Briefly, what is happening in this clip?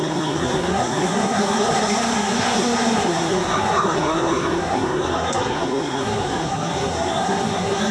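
2013 New Holland L220 skid steer loader's diesel engine running steadily as the machine drives and manoeuvres, its pitch wavering up and down.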